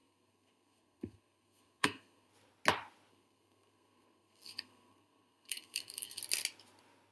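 A deck of playing cards being handled: three sharp taps as the deck is squared, then about a second of rapid crackling as the card edges are riffled.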